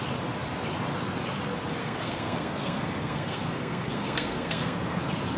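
Steady outdoor background noise with faint, scattered bird chirps, and two sharp clicks in quick succession about four and a half seconds in.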